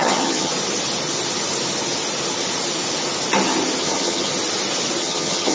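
Chakli deep-frying in hot oil, a steady sizzle, with two sharp clinks of a metal slotted skimmer against the frying pan, the first just after the start and the second about three seconds in.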